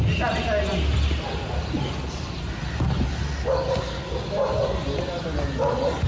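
Indistinct voices of people talking in the background, with a few sharp knocks and a low hum that fades out about one and a half seconds in.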